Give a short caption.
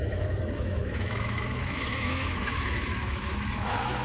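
ATV engine running, its pitch swinging up and down a little, under a steady high hiss.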